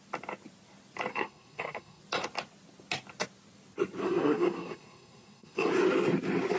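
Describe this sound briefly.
Small metal parts of a model Stirling engine being handled and fitted together: scattered clicks and taps of metal on metal.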